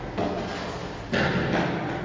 Ústí nad Labem-město, Česká republika - Bouncing ball in the corridor
Bouncing basketball in the pedestian underground corridor, which serves as a sound gallery Podchod po skutečností.